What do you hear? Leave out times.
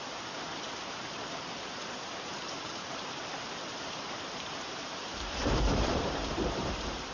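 Steady heavy rain that fades in.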